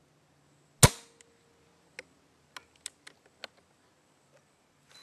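Gamo Urban .22 PCP air rifle discharging as the trigger's second stage lets off: one sharp, loud crack about a second in with a brief ring after it. A series of lighter metallic clicks follows over the next couple of seconds.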